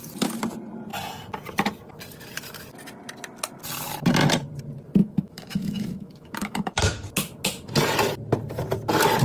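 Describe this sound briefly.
Clear plastic food-storage containers clicking and knocking as they are handled, opened and set down, with leafy greens and other produce rustling. The taps are sharp and come irregularly.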